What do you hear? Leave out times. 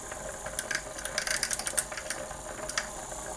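Small electric motor in the base of a toy tornado lab running at its lowest speed, spinning water in a clear plastic tank.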